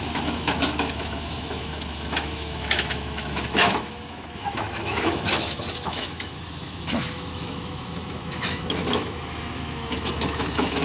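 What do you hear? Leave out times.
Crawler excavator at work: its diesel engine running steadily, with repeated clanks and rattles as the bucket and steel tracks move earth and stones.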